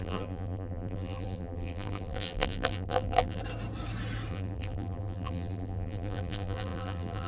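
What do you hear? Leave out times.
Plastic spoon scraping and tapping inside a paper Blizzard cup while digging out the last of the ice cream.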